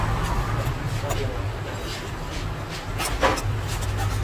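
Small repair tools scratching and clicking against phone parts, with a stronger scrape about three and a half seconds in, over a low steady hum.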